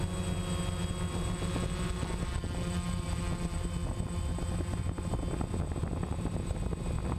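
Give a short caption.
DJI Phantom 1 quadcopter's four electric motors and propellers buzzing loud and steady, heard close from the camera on the drone in flight.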